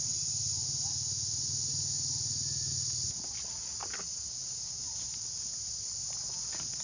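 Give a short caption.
Steady high-pitched drone of insects.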